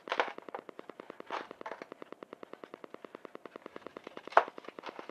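Styrofoam packing inserts squeaking, scraping and knocking as they are lifted and shifted inside a foam shipping box, with a sharp scrape-click about four and a half seconds in. A fast, even ticking of about ten a second runs underneath.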